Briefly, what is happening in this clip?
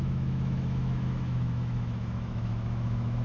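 A 1968 Chevy dump truck's engine heard from inside the cab while driving, a steady low drone from the very low-geared truck.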